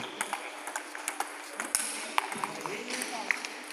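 Table tennis balls struck by rackets and bouncing on the table in an irregular series of sharp clicks during a rally.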